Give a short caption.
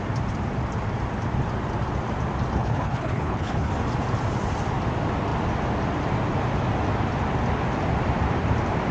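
Steady urban traffic noise: a constant hiss over a low rumble, with no distinct events.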